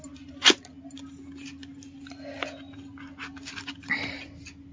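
Light clicks and taps of plastic lipstick tubes being handled in their plastic tray, with one sharper click under a second in, over a steady low hum.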